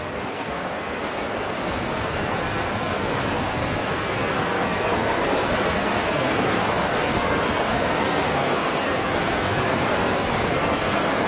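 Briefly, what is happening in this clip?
Steady rushing hiss with no distinct events.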